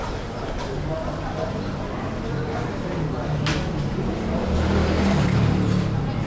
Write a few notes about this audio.
walking down the small streets